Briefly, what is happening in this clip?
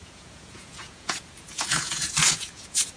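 Masking tape being peeled off a wooden axe handle.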